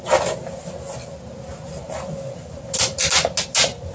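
Scissors snipping through the fabric of a worn pant leg: one snip, then a quick run of about five sharp snips about three seconds in.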